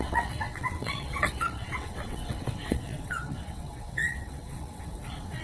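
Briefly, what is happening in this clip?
Young Yorkshire terrier puppies whimpering in a string of short, high-pitched squeaks.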